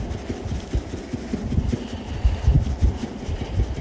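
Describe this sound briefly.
A hand patting and drumming on the wire fan grille of an outdoor air-conditioning unit, making dull, low thumps at an uneven pace.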